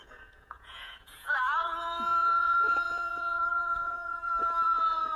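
A drawn-out, high wailing voice from a phone's speaker, a played-back sahur wake-up call. It starts about one and a half seconds in and is held on one almost unchanging pitch for about four seconds, after a quieter opening with a few faint clicks.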